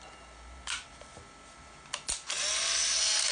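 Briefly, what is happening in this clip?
Konica POP AF-200 compact 35mm film camera being worked by hand.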